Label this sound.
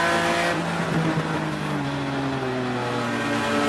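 race car engine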